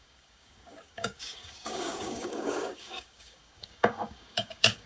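Small objects handled on a wooden desk: a scraping rub lasting about a second, then a few light knocks and clicks near the end as an 18650 battery cell is picked up.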